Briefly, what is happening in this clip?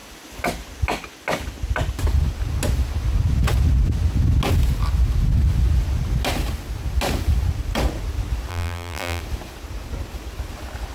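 Machete chopping the leafy side branches off a cut bamboo pole.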